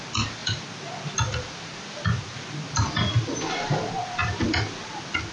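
Computer keyboard keys tapped at an uneven pace, faint separate clicks.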